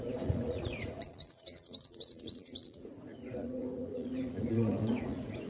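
Minivet (mantenan) singing a fast run of about ten loud, high, rising-and-falling chirps over under two seconds, with fainter chirps before and after.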